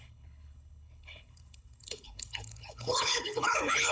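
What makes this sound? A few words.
child voice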